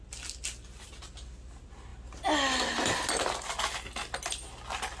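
Rustling and small clicks and clinks of items being handled in a cardboard box of scrap, with a sharp clink about three seconds in. A woman's voice sings a short note about halfway through.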